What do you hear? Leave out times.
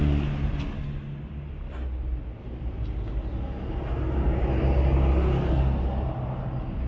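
Road traffic passing on a city avenue.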